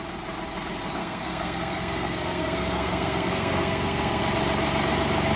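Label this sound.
air compressor engine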